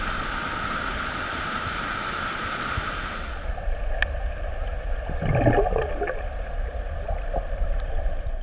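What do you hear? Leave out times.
Water rushing steadily over a rocky cascade.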